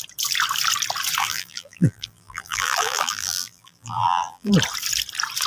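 Shallow water splashing and dripping as hands scoop into it and lift stones and snails out, in three bursts of splashing with short pauses between.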